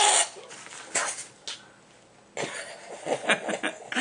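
Men laughing hard: a loud breathy burst at the start, then short cough-like bursts, a brief lull about halfway, and pulsing laughter again near the end.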